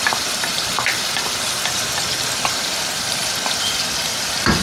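Chicken pieces sizzling in hot oil in a steel pot, a steady frying hiss with scattered small pops and crackles. Near the end come a few louder knocks of a wooden spoon against the bowl and pot as ginger-garlic paste is scraped in.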